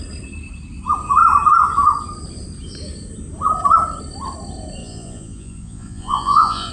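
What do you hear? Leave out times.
Parakeets calling: short, sharp calls repeated at irregular intervals, sometimes in quick pairs or runs, over a steady low background rumble.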